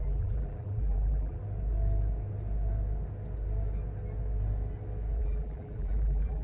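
A cruise boat's engine rumbling steadily with a low hum, the rumble swelling and fading a little more than once a second.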